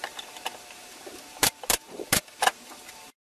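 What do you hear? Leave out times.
Cabinet assembly: a power drill driving screws into melamine cabinet panels in short bursts, a few in quick succession early on, among many sharp knocks and clatters of the panels and tools being handled.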